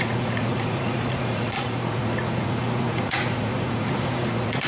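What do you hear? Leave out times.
Light, irregular metallic clicks of a lock pick working the security pins of a Master Pro Series 6270 puck padlock's six-pin core under tension.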